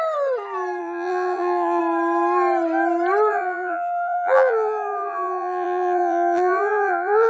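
An Alaskan Malamute and a boy howling together. One voice holds a steady higher note, while the other gives two long howls that each slide down in pitch at the start, the second beginning about four and a half seconds in. Both stop shortly before the end.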